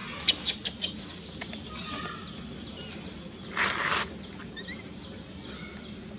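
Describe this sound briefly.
Outdoor ambience: a steady high hiss with a few sharp clicks and short animal calls.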